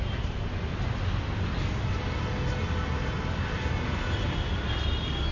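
Steady rumble of city street traffic.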